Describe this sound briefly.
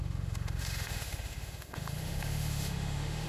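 Low rumble of a car's engine as its tyre rolls slowly over small objects.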